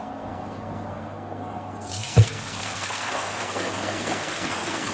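Water gushing from a flexible hose into an empty test tank as filling begins: a steady low hum gives way about two seconds in to a sudden loud rush with a brief thump, which then runs on steadily.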